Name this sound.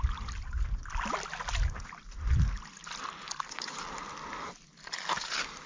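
fish splashing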